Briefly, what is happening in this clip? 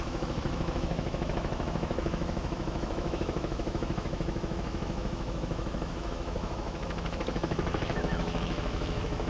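Steady drone of running engines.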